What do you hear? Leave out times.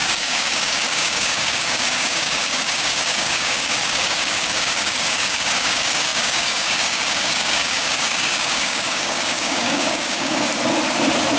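Heavy rain pouring steadily in a thunderstorm.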